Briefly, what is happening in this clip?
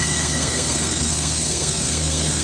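Steady low machinery hum with an even high hiss over it.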